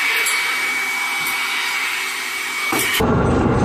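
C-130H turboprop aircraft noise on the flight line: a steady hiss with a high, even whine. About two and a half seconds in it cuts to a heavy low rumble.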